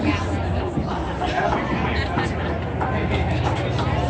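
Indistinct chatter of several voices, with a steady low hum underneath.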